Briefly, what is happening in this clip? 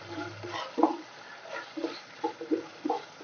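Wooden spatula scraping and knocking against a stone-coated frying pan while stirring and turning pork strips that sizzle lightly in oil. The knocks are short and irregular.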